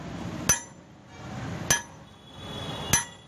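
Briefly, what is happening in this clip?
Hand hammer striking iron on an anvil during blacksmith forging, each blow ringing briefly.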